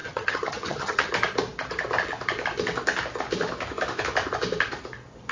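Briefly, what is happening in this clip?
Fast, continuous typing on an ABKO Hacker K980 keyboard with 45 g electrostatic capacitive (non-contact) switches: a dense patter of keystrokes.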